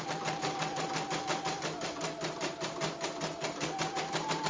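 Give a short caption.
CNY computerised embroidery machine stitching.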